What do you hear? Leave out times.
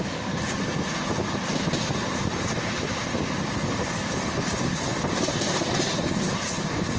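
Sampoorna Kranti Express passenger train running at speed: a steady, loud rumble of wheels on rail, with clatter over the rail joints.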